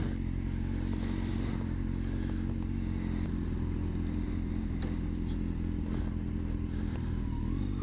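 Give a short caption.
Kawasaki Z750R's inline-four motorcycle engine idling steadily.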